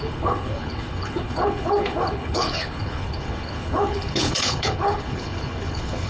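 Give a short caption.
A dog whining and whimpering in many short, high squeaks, on and off throughout.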